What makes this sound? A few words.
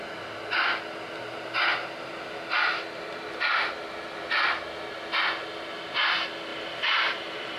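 model locomotive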